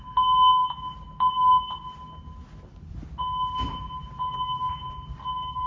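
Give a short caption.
Fire alarm voice-evacuation system sounding the temporal-three evacuation tone: three short beeps on a single tone.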